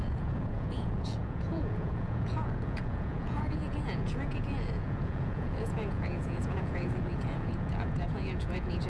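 Steady road and engine noise heard inside the cabin of a moving car, a deep continuous rumble.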